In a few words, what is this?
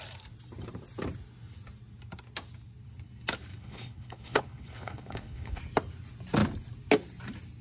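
power ratchet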